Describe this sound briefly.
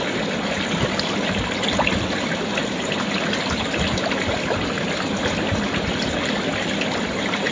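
Steady trickling and splashing of water in an aerated goldfish tank.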